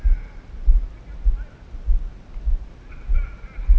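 Footsteps of someone walking, heard through a body-worn camera as dull low thumps about every half second. A faint, steady high tone is held briefly at the start and for about a second near the end.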